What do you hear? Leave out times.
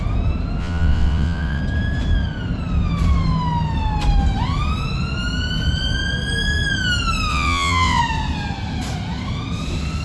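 Steady low road rumble inside an electric double-decker bus (Alexander Dennis Enviro400EV) on the move.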